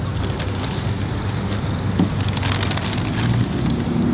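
Brown paper fast-food bag crinkling and rustling as fries are taken out of it by hand, with scattered small crackles, over a steady low rumble.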